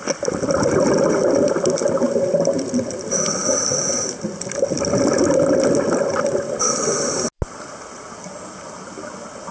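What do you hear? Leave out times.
Scuba diver breathing through a regulator underwater.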